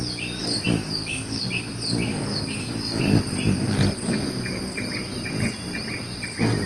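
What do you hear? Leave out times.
Hummingbirds at a feeder giving rapid squeaky chip calls.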